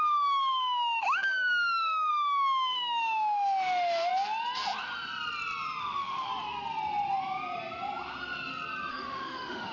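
Emergency vehicle sirens, a fire engine's among them, with at least two sounding at once. Each jumps up sharply in pitch and then slides slowly down over a few seconds, over and over.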